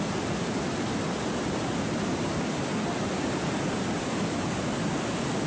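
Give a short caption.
Muddy floodwater rushing over a lake's overflow weir.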